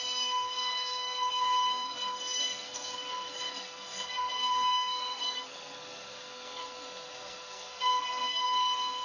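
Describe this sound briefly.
CNC router spindle whining steadily while its bit carves grooves into a wooden door panel.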